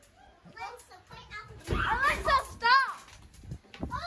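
Children's high-pitched voices talking and calling out while playing, with no clear words; the voices are loudest about two to three seconds in.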